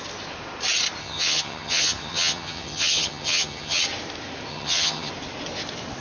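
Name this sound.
spray paint can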